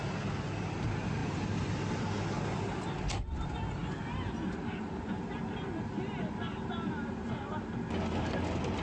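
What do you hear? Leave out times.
Case IH Quadtrac tractor's engine running close by, with knocks and rustle on top, loud and uneven for a while.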